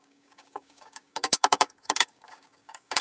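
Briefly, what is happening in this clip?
Screwdriver working the brass screws out of a handsaw's handle.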